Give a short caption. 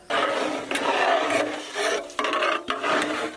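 Chicken being mixed by hand into a thick yogurt and spice marinade.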